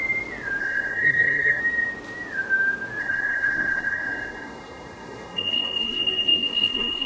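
A person whistling a slow tune: a few held notes that slide down in pitch, a long low note, a short pause, then a long high note that drops near the end.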